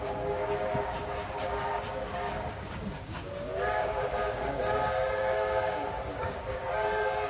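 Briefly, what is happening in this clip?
Steam locomotive's chime whistle blowing three blasts, several notes at once.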